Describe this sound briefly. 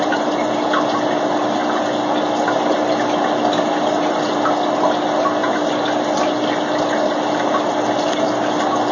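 Aquarium water circulation running steadily: continuous splashing and bubbling water with a steady low hum.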